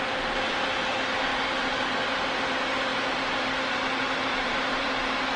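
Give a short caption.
A steady fan-like whir with a hiss, over a faint steady hum, unchanging throughout.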